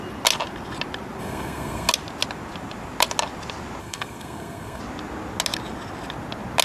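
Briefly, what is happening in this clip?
Sharp, irregular metallic clicks and taps as a screwdriver pries at the spring on a BMW E34 fuel door hinge, about a dozen over the stretch, in small clusters.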